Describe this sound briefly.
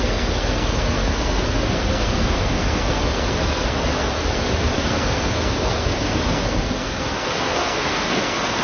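Steady rush of wind and sea noise from the deck of a moving ferry.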